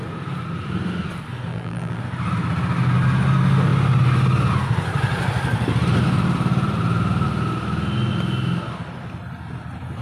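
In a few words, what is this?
vehicle engine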